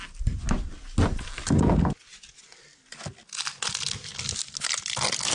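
Split firewood logs knocking heavily, about four times, as they are handled and set into a wood stove; after a short pause, dry paper and tinder crinkling and tearing as the fire is laid and lit.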